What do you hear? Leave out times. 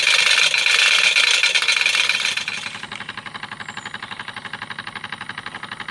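A RETROL SE-02 model steam engine running at a steady speed, with a fast, even beat of exhaust and moving parts and a metallic rattle.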